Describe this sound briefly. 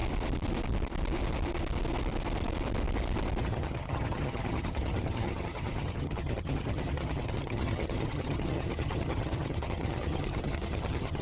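Passenger train running at speed, heard from outside the carriage: a steady, very loud rumble of the running train mixed with wind buffeting the microphone.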